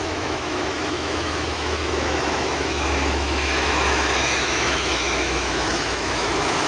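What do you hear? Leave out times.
Engine noise from an Airbus A330-900neo's Rolls-Royce Trent 7000 turbofans as the airliner rolls along the runway.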